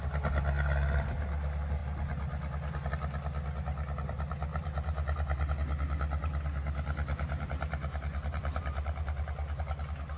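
Heavy construction machine's diesel engine running steadily with an even, fast pulsing beat. About a second in, a higher-pitched part of the sound stops and the engine eases slightly in level.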